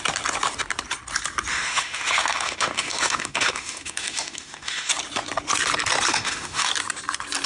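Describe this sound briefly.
A crinkly plastic toy wrapper is handled and torn open by hand, making dense crackling and tearing.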